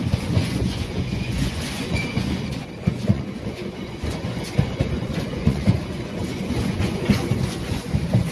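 Freight wagons loaded with long lengths of rail rolling past at close range: a steady rumble of wheels on track, broken by frequent irregular clacks and knocks from the wheels.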